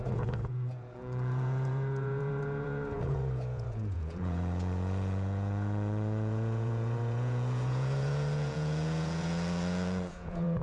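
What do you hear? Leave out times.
Car engine revving hard on a track lap: the pitch climbs through each gear and drops sharply at each shift or lift, several times over, with some steadier stretches at high revs.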